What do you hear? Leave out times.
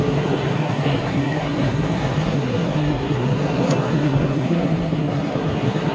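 Semi-truck diesel engine running, heard from inside the cab while driving.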